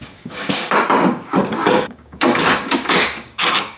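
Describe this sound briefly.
Knocks, clicks and rubbing from a SawStop Jobsite table saw and its folding wheeled stand being lifted out of the box, screwed together and adjusted.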